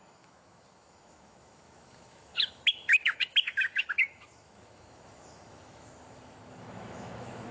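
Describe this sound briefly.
Bulbul lure calling.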